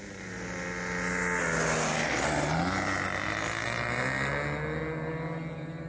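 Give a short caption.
OS .55 two-stroke glow engine of a low-wing RC trainer plane coming in to land, growing louder as the plane nears and rolls past on the runway.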